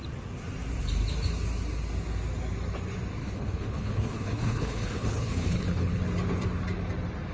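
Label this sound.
car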